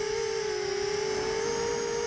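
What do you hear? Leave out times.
Small quadcopter's electric motors and propellers whining, heard from the aircraft's own onboard camera.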